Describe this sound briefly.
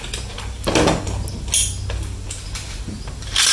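Light metal clinks and clicks as aluminium rivets, backing washers and a hand rivet gun are handled against a stainless steel bracket on a plastic snow flap. There are a handful of separate sharp clicks.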